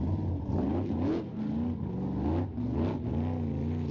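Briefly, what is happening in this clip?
Monster truck engine revving hard again and again, its pitch climbing and falling as the truck accelerates and launches over a row of crushed cars, with several sharp bangs from the truck landing and hitting.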